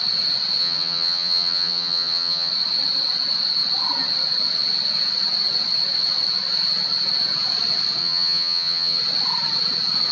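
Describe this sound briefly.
Steady high-pitched insect drone.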